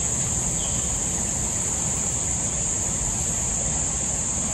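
Steady, high-pitched insect chorus, unbroken throughout, over a low rumble such as wind on the microphone.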